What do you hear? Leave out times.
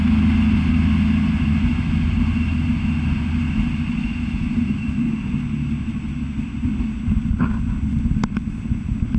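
Class 153 diesel railcar pulling away.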